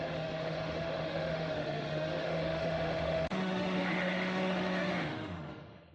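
Countertop blender motor running steadily, puréeing carrot, apple and banana with water into a smoothie. It breaks off for an instant a little under three and a half seconds in, then winds down and stops near the end.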